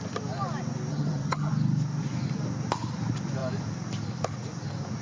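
Pickleball paddles striking a plastic pickleball in a rally: several sharp pops, the loudest about a second and a half apart. A low hum runs underneath and swells about one and a half seconds in.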